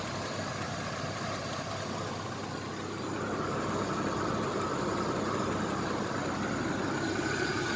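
1994 Chevrolet S10 Blazer's 4.3-litre V6 idling steadily with a ticking noise from the bottom end. The owner guesses it is the timing chain banging against the timing cover once the oil thins out and gets hot.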